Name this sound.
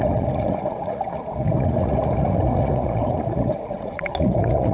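air bubbles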